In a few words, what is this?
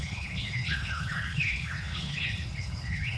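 bird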